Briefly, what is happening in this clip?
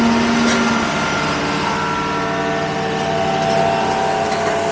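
Diesel engine of a John Deere 210G excavator running as it digs, its pitch shifting a few times as the hydraulics take load.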